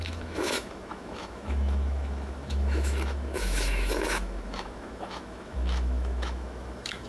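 A person eating cold ramyeon with crisp vegetables: chewing and crunchy bites, with two louder noisy bursts, a short one about half a second in and a longer one around three and a half seconds in.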